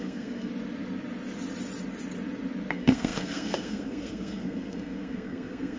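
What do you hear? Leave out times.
Dry long-grain rice scooped from a plastic tub and poured into a metal pot.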